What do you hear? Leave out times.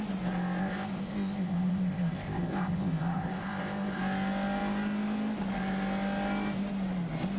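VW Golf Mk1 GTI's four-cylinder engine running hard at high revs under full throttle, heard from inside the cabin. The pitch holds high and steady, dipping briefly and climbing back a few times.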